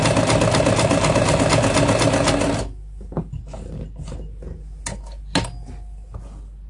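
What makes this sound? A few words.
sewing machine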